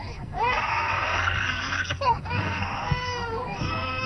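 A woman crying: short whimpering, sobbing cries that rise and fall in pitch, then a longer held cry.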